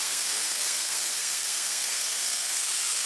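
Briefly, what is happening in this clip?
Harbor Freight plasma cutter's torch cutting through a steel I-beam.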